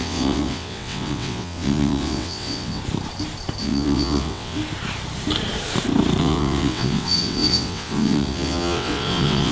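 Black domestic cat purring while being stroked, the purr swelling and fading in cycles of about a second.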